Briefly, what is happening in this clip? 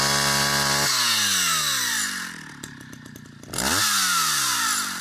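Vintage Husqvarna 65 two-stroke chainsaw running at full throttle, steady in pitch, as it saws through a log.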